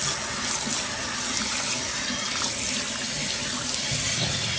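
Water running steadily from a handheld sink sprayer as it rinses a wet pug's coat: an even hiss of spraying water.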